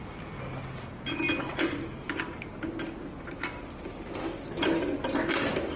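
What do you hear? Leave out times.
Socket wrench turning down the top-mount nut on a car's front strut rod: runs of quick metal clicks and clinks, in two spells with a lull between.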